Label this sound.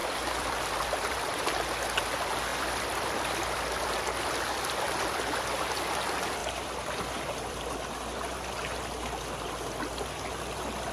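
stream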